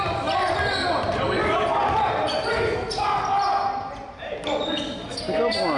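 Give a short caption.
Basketball game in a large gym: the ball bouncing on the hardwood floor, with players and spectators calling out, all echoing in the hall.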